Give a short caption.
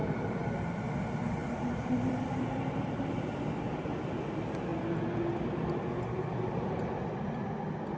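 Electric commuter train departing a platform.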